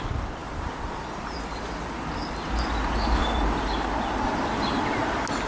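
Outdoor ambience: a steady low rumble with faint high chirps scattered through it, and two sharp clicks about a second apart near the end.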